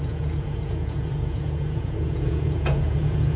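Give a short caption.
A steady low mechanical rumble.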